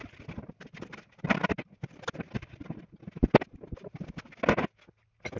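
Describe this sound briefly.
Irregular knocks and clatter of timber and tools being handled as a plywood panel is fitted into a wooden bench frame, with a few sharper knocks.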